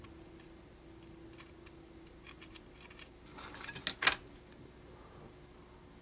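Light clicks and taps of wire and a soldering iron being handled over a metal panel while soldering, with a quick cluster of sharp clicks, the loudest sound, about three and a half seconds in. A faint steady hum runs underneath.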